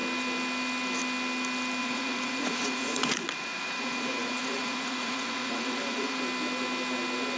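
Steady electrical hum with a few thin, high steady tones over it, broken about three seconds in by a quick run of four clicks.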